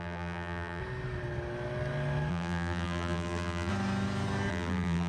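Snowmobile engine running, its pitch rising as it speeds up about two seconds in, then holding steady.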